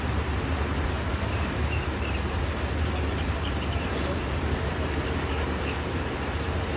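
Outdoor ambience: a steady low rumble under an even hiss, with faint scattered high chirps.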